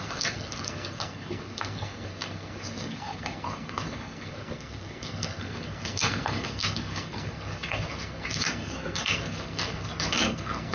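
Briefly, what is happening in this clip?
Two people eating samosas.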